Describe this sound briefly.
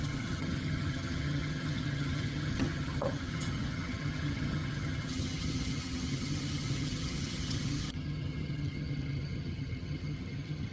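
Beaten egg and diced chicken and vegetables sizzling in a frying pan over a steady low rumble.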